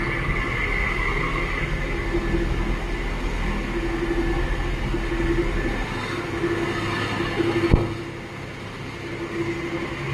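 Toyota sedan's engine running at low speed as the car creeps slowly in a parking bay. About two-thirds of the way through there is a single sharp click, after which the sound is quieter for a moment before building again.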